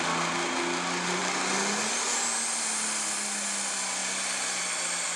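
International Harvester super stock pulling tractor's turbocharged diesel engine running at full power under load while pulling the sled. A high turbo whistle climbs about two seconds in and falls away near the end.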